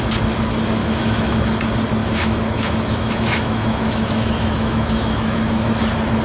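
A steady machine hum at one constant pitch, with scattered light ticks and patters over it.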